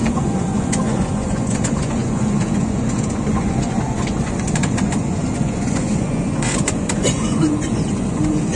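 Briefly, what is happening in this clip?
Steady rush of an airliner cabin's air-conditioning on the ground, with passengers talking indistinctly.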